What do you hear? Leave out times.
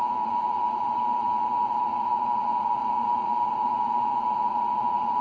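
Emergency Alert System tones from a television speaker.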